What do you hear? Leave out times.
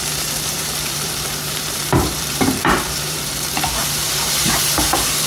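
Chopped onion, tomato and almonds sizzling in butter in a frying pan, over a steady low hum.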